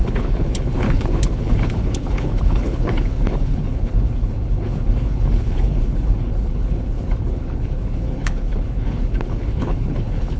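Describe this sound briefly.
A vehicle driving: a steady low road and engine rumble.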